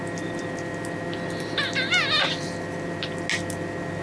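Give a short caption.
Week-old newborn kitten mewing.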